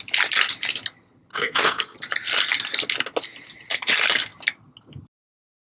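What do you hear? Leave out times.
Crinkling and rustling of a small plastic bag of screws and nuts being handled and opened, in irregular bursts with a couple of sharp clicks.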